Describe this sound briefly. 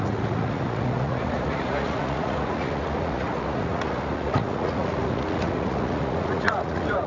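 Steady street traffic noise with a car engine running, under indistinct voices, with a few sharp clicks.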